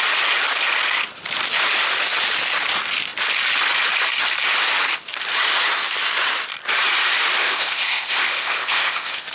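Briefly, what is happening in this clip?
Skis scraping and carving over groomed piste snow during a downhill run.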